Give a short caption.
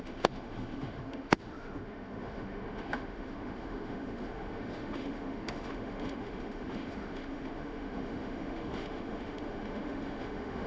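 Bicycle rolling along a concrete path, a steady rolling hum of tyres and frame.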